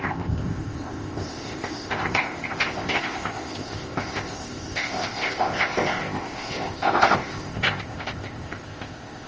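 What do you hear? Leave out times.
Hitachi EX200 tracked excavator's diesel engine running steadily as its steel tracks clank and rattle across a steel barge deck.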